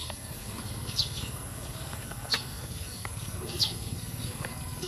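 Birds giving short, high chirps about once a second, over a steady low rumble of outdoor background noise.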